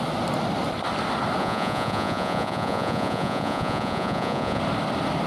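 Steady wash of surf breaking on the beach, with wind noise on the microphone. A single short click sounds about half a second in.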